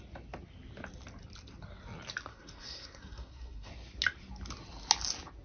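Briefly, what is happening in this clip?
People chewing and biting a hand-eaten meal of fried climbing perch and rice, with irregular sharp crunches and clicks.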